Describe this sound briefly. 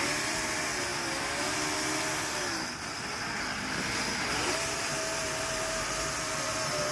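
Sawmill saw cutting through a hardwood log (rain tree): a dense, steady cutting hiss with a motor whine that sags in pitch and recovers several times as the blade takes load.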